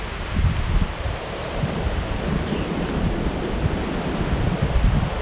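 Wind buffeting the camera microphone in uneven low gusts, over a steady outdoor hiss of wind in the foliage.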